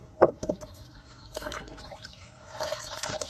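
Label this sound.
sponge in water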